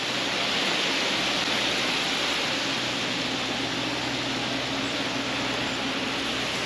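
Garden hose spraying water onto the plants of a hedge-type pitch divider: a steady hiss that eases off near the end.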